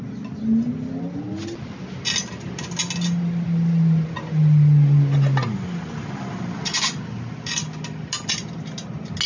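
Scattered light metallic clinks and taps, a few at a time, as the chrome centre of a three-piece wheel and its assembly bolts are handled and seated against the wheel's barrel. A low hum runs underneath, loudest in the middle.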